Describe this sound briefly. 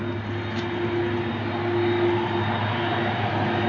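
Airbus A300-600ST Beluga's two GE CF6-80C2 turbofan engines at taxi power: a steady jet rumble with a thin high whine, growing slowly louder as the aircraft turns toward the listener.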